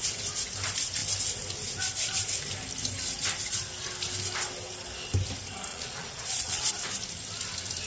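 Kitchen tap running water into the sink while potatoes are rinsed and rubbed clean, with scattered small knocks and one sharp thump about five seconds in.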